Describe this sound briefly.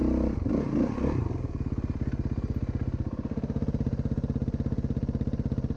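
Single-cylinder four-stroke dirt bike engine running under way, its revs rising and falling with throttle and gear changes.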